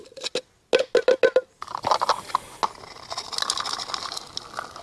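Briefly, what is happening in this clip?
Small hand-operated food chopper grinding sweetcorn and worms for fishing groundbait.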